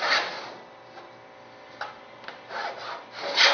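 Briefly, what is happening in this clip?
Pencil scratching marking lines along a clear straightedge on a laid-up gear-door skin.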